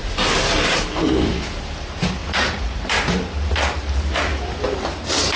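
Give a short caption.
Handling noise: a few short, irregular rustling scrapes and knocks over a steady low rumble, as the phone is moved about under an umbrella.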